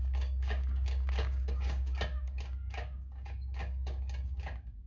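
Engine hoist running with a steady low hum and rapid, even clicking, about three clicks a second, both stopping near the end.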